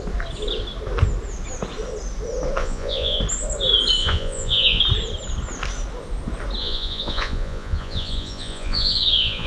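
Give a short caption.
Birds calling and singing: high chirps and twitters throughout.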